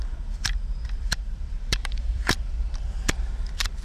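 Handling noise from a handheld camera being moved about inside a car: a steady low rumble with about six sharp clicks and knocks at irregular intervals.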